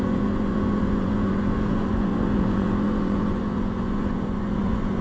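Janus Phoenix 250's single-cylinder engine running at a steady cruising speed, heard from the rider's seat. Wind and road noise rumble underneath.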